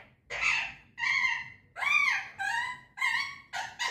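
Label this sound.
parrot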